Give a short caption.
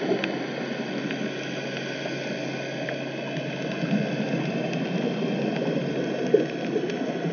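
Underwater ambience picked up by a GoPro Hero 5 inside its housing.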